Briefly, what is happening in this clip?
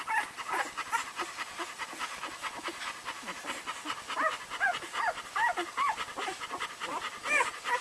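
Newborn puppies squeaking and whimpering while they nurse.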